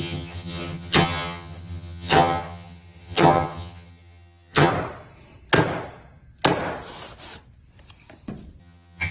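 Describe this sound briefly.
Repeated sharp tool strikes from fastening a stair runner.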